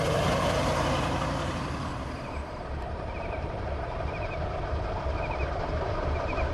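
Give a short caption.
International Scout II's GM 6.5 L turbo diesel engine driving by, first heard briefly from inside the cab. Its note climbs under acceleration, drops away, swells again.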